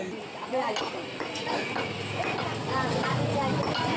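Meat cleaver chopping beef on a wooden log chopping block: repeated sharp chops at an uneven pace, about two a second.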